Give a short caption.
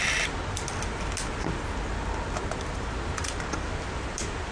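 A laptop motherboard being handled and fitted back into its plastic chassis: scattered clicks and small knocks of board, parts and cables.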